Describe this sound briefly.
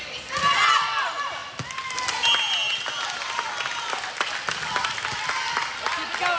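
Voices of players and spectators calling out in a large indoor sports hall, with the sharp smacks of a volleyball being hit during a rally.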